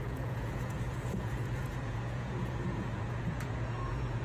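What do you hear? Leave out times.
Steady low mechanical hum with a faint hiss, the running of an appliance or ventilation.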